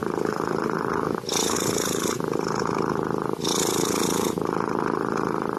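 Domestic cat purring loudly and steadily, the purr changing and briefly dipping with each breath in and out, one full breath about every two seconds.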